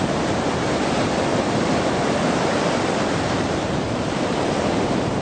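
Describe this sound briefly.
Small wind-driven sea waves breaking and washing up a stony beach: a steady, continuous rushing of surf.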